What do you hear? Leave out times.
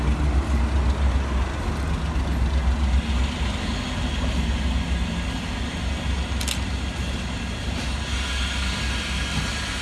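Vietnam Railways D12E diesel-electric locomotive running at low speed, its engine a deep steady rumble that slowly fades as it moves away. A few sharp clicks come from the wheels on the rails.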